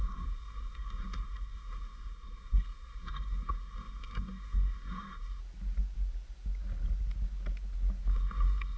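Low rumbling noise on the camera's microphone, with scattered small knocks and rustles. A short knock comes about two and a half seconds in and a sharp, louder one near the end.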